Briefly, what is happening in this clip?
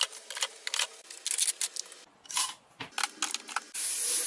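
Household items being handled: a quick run of sharp plastic clicks, knocks and clatter.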